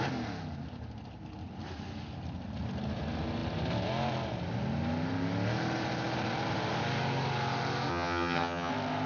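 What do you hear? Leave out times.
Two drag-racing cars launching off the line and accelerating down the strip, engines revving up through the gears in repeated rising sweeps.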